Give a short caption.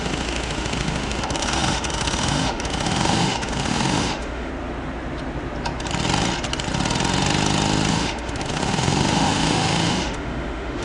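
Single-cylinder vertical brass model steam engine running on steam from its small boiler: a rapid hissing chuff over steady steam hiss.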